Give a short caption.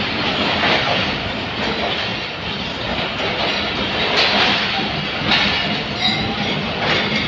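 Passenger train coaches rolling slowly along a station platform on arrival, the wheels clacking irregularly over rail joints, with a few short, high wheel squeals.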